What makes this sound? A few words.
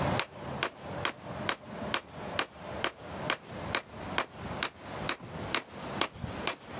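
hammer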